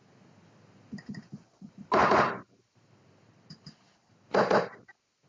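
Two sharp thuds about two and a half seconds apart, each dying away over a fraction of a second: darts striking a bristle dartboard. A few faint knocks come just before the first.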